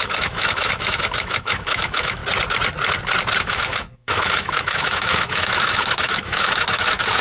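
Typewriter keys typing: fast runs of sharp mechanical clacks, many a second, broken by a short pause about four seconds in.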